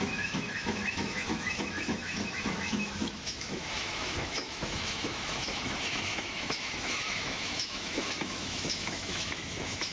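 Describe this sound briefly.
GWR 4575 class small prairie tank engine No. 5526 running slowly past at close range.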